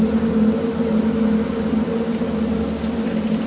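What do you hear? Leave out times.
Dark ambient drone: a few low tones held steady over a slow, throbbing low rumble.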